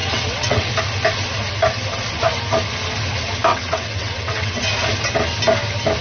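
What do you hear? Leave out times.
Minced pork sizzling as it fries in hot oil in a pot, stirred with a spatula that knocks and scrapes against the pot at irregular moments.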